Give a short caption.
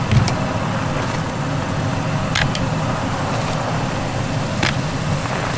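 A vehicle's engine idling steadily as it warms up in deep cold.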